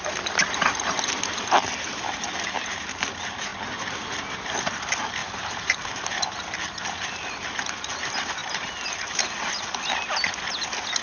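A ridden horse walking on a sand arena surface: soft hoofbeats with scattered light clicks.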